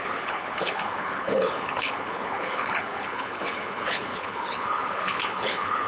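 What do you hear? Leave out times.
Cormorant working a large fish down its throat: scattered sharp clicks and taps as bill and fish knock together.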